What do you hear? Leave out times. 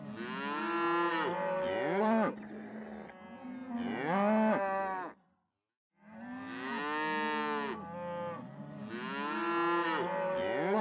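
Cattle mooing.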